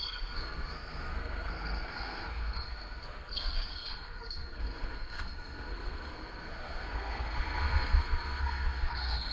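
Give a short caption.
Petrol go-kart engine running through a lap, its pitch rising and falling with the throttle, over heavy low rumble from the kart-mounted camera shaking.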